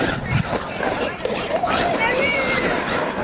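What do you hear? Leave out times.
Radio-controlled monster truck driving over gravel, with the chatter of an onlooking crowd throughout.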